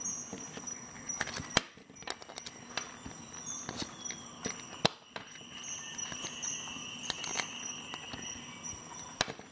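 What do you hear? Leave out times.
Metal links of a Leatherman Tread stainless-steel bracelet multi-tool clicking and clinking irregularly as they are handled.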